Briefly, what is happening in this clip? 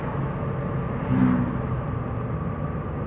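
Cabin sound of a 1985 Cadillac Cimarron driving: steady engine and road noise.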